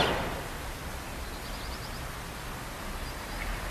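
Outdoor street ambience with a steady low rumble and faint, rapid high bird chirps about one and a half seconds in. A sudden loud sound at the very start drops in pitch and fades within half a second.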